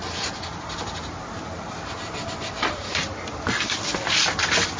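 Hands rubbing and sliding a sheet of paper over a paper-covered tabletop, with one sharp tap about three seconds in and a quick run of rustles and scrapes after it.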